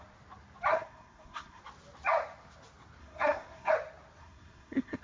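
A dog barking: about six short barks, some coming in quick pairs, with quiet between them, and a few soft knocks near the end.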